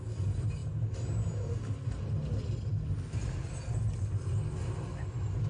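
DUB 10-inch subwoofer playing deep bass loudly with no enclosure, its cone at large excursion; the bass throbs unevenly.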